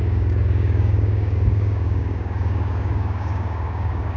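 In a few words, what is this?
jet airliner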